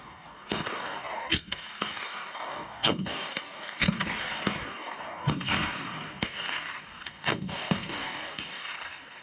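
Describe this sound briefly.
Gunfire on an outdoor shooting range.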